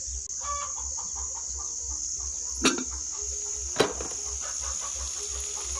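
Chickens clucking over a steady high chirring of insects, with two sharp knocks about three and four seconds in.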